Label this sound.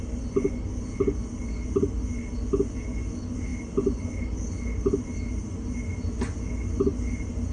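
hum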